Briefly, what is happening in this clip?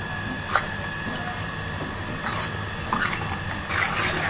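Steel ladle stirring ground coconut masala paste into fried onions in a steel kadai, scraping and clinking irregularly against the pan.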